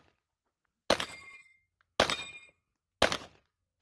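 Pistol shots from a 9mm Glock with a 34 slide in a Flux chassis, fired one at a time about a second apart: four sharp cracks, each with a short ringing tail, then a fainter one just before the end.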